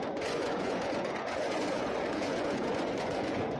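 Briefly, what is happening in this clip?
Train passing at a rail crossing.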